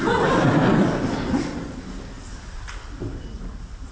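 Audience laughing together, loudest in the first second or so and dying away over about two seconds into a few scattered chuckles.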